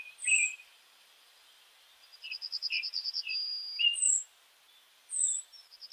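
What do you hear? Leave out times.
Birds calling: short high whistles, scattered chirps, and two rapid trills, each ending in a held note.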